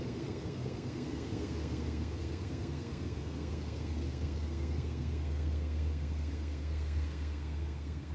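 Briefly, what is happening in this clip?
A diesel-hauled express passenger train rolling into the station and passing close by, with a steady heavy rumble of wheels on rail as the carriages go past.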